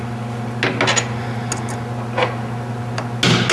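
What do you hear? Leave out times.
Hammer tapping a pin punch to drive the roll pin through a new nitrided steel gear on an MSD Pro-Billet distributor shaft.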